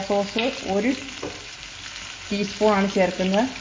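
Sliced vegetables stir-frying in oil in a metal kadai, sizzling. A spatula scrapes against the pan in runs of short, pitched squeaking strokes, with a brief pause in the middle.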